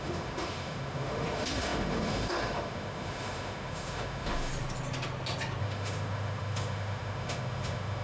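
A clay Römertopf pot going onto the oven rack and the oven door shutting, two knocks about two seconds in. Then a series of soft clicks as the oven's controls are set, and a low steady hum sets in about halfway through as the oven is switched on.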